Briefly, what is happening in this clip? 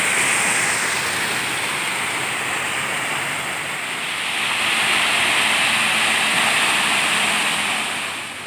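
Small waterfall pouring over stepped rock ledges.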